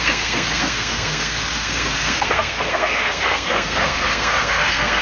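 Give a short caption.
High-pressure water jet from a pressure-washer lance hitting a box truck's chassis, tyres and mudflap: a steady hiss of spray that changes as the jet moves.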